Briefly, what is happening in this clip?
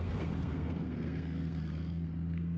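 Engine of a Spryte tracked over-snow vehicle running steadily as it drives past close by, with the rattle of its tracks.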